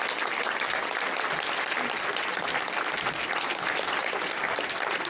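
Audience applauding steadily, with sharp claps from hands close by standing out from the dense clapping of the crowd.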